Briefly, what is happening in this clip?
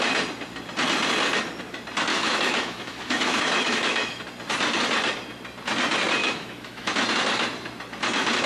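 Santa Fe piggyback freight train passing close by.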